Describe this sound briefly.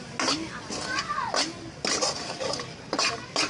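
A steel ladle scraping and clinking against a metal kadhai while stirring chilli powder being roasted in hot oil.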